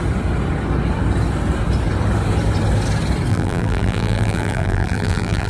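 Indonesian Railways passenger train coaches rolling past on the station tracks, a steady low rumble of wheels on rail.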